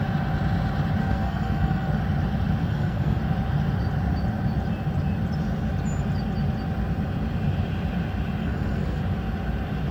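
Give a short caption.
A lash-up of diesel-electric freight locomotives running as the train pulls past: a steady engine drone with a held mid-pitched tone over it.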